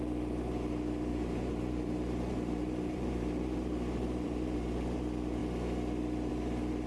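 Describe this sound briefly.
Baumalight TRL620D mini tracked skid steer's engine running steadily at a constant speed while the machine carries a load of crates on its pallet forks.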